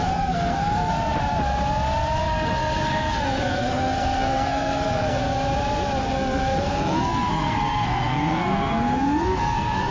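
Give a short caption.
FPV racing drone's motors and propellers whining, the pitch wavering up and down with the throttle. Under it a drag car's engine accelerates hard.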